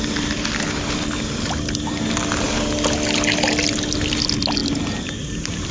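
Shallow water sloshing and pouring with scattered faint splashes, over a steady low hum.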